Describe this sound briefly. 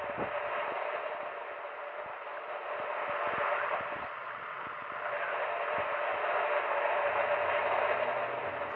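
Old-time radio static: a thin hiss that swells and fades in slow waves.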